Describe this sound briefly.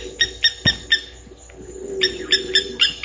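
Blacksmith lapwing calling.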